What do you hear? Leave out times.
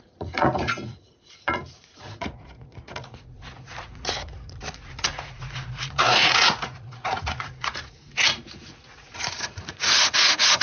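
Sanding on a trowel being restored: steady abrasive rubbing in two long stretches with a short break between them, after a run of scattered clicks and light knocks.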